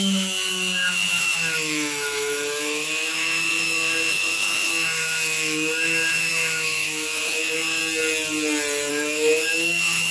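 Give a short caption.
A hand-held rotary tool whines as its small polishing wheel buffs a plated sharpener part, and its pitch wavers up and down.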